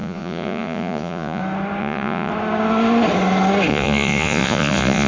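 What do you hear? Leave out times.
Rally2 cars' turbocharged four-cylinder engines revving hard on a gravel stage, passing one after another. The pitch climbs and drops sharply again and again with the gear changes.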